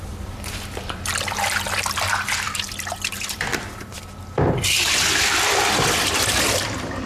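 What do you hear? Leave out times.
Bathroom tap running into a plastic basin in the sink, with a couple of knocks as the basin is handled.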